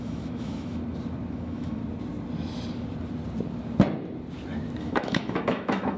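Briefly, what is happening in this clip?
Chiropractic drop table.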